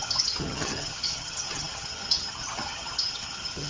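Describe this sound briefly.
Hot oil sizzling and crackling with small pops around samosas deep-frying in a wok as a wire-mesh skimmer lifts them out, with a few light clicks.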